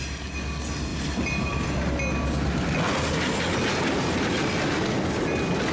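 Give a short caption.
Diesel locomotive horn sounding a series of long blasts over the low rumble of the approaching locomotives.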